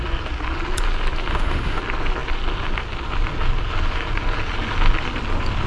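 Wind buffeting the microphone with a low rumble over a steady crackling hiss and scattered small clicks, from riding a bicycle along a path.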